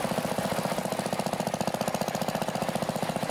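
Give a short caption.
Briggs & Stratton 190cc horizontal-shaft overhead-valve single-cylinder engine running steadily on the bench, firing in rapid, even pulses. It is running after its ignition coil has been replaced and the air gap set.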